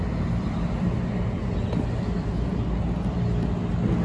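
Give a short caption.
City street traffic: cars and trucks passing and idling, with a steady low engine hum under an even rumble of road noise.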